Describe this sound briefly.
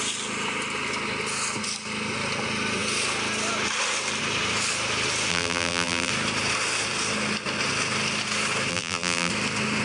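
Small single-cylinder gasoline engine of a portable drum concrete mixer running steadily under load, with occasional knocks and scrapes of shovels and buckets and indistinct voices in the background.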